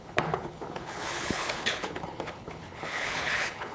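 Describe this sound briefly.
Wooden aileron rubbing and scraping against the wooden trailing edge of a model airplane wing as it is pushed and shifted into place. The scrapes come in irregular strokes, with small knocks of wood on wood.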